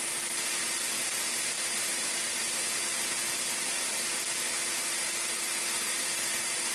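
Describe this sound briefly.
Electric air blower running steadily, forcing air through a hose into a wood-fired tire-rim forge: an even rush of air with a steady motor hum.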